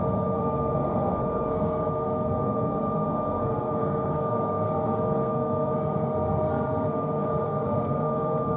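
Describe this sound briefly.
Bombardier CRJ900 taxiing, heard inside the cabin: its tail-mounted General Electric CF34 turbofans whine steadily at idle, three even tones over a steady rumble.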